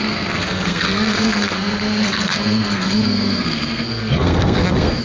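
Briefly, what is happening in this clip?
X550AIOP quadcopter's electric motors and propellers whining, heard from the onboard camera; the pitch wavers up and down as the throttle changes.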